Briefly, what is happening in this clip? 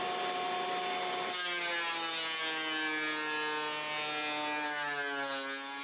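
Delta benchtop thickness planer running, really loud.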